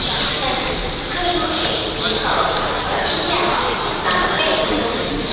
Douliu Station, Yunlin County - Walk into the station
Walk into the station, Traffic sound, In the station hall, Station Message Broadcast